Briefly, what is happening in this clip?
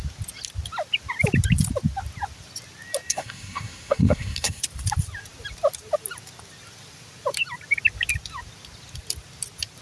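Female grey francolin giving soft, short clucks and chirps, scattered irregularly throughout. A few low thumps.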